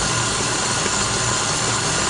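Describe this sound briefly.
A hand whisk clicking and scraping against a stainless steel bowl as egg whites and sugar are whisked for meringue.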